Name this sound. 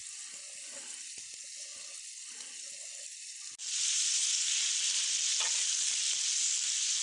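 frying meat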